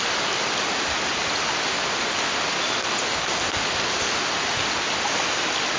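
Steady rush of a flowing river, with a few faint short clicks over the water noise about halfway through.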